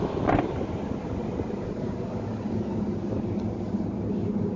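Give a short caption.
GMC Sierra pickup's engine idling steadily.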